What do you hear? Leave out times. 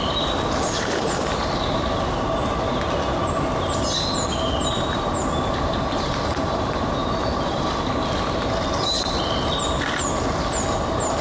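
Songbirds calling.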